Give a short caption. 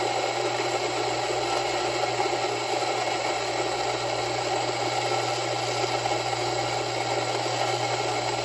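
A few light knocks.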